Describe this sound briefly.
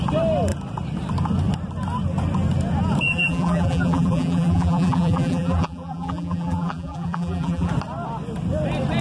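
Indistinct voices of people on the beach over a low steady rumble, with scattered sharp knocks of wooden frescobol paddles hitting a rubber ball.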